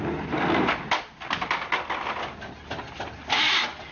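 Irregular knocks and clatter from the doors and body of an old Buick sedan as someone gets in, then a loud rush of noise about three and a half seconds in that comes back near the end.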